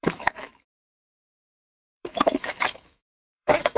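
Trading card pack wrapper crinkling and tearing as it is ripped open by hand, in three short bursts of rustling with sharp crackles.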